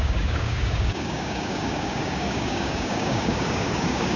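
Low drone of a car driving along a rough, flooded road, heard from inside, for about the first second. Then a sudden change to a shallow mountain stream rushing over rocks: a steady rush of water.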